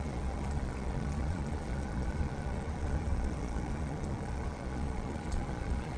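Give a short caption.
Food sizzling on a tabletop barbecue grill: a steady crackling hiss over a low, even rumble.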